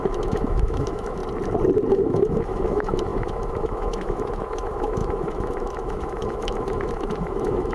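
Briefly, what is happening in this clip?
Muffled underwater sound heard through a waterproof camera housing: a steady low rumble.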